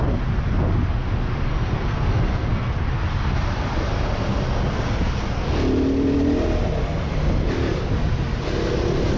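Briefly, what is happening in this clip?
Aprilia RX enduro motorbike riding along with heavy wind noise on the microphone.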